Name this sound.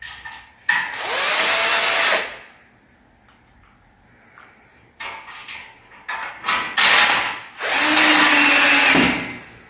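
cordless drill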